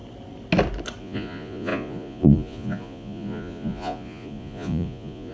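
Close-miked mouth sounds of someone eating hard baked cornstarch chunks: short, sharp crunches and squishy crackles at irregular intervals, with one louder thud about two seconds in.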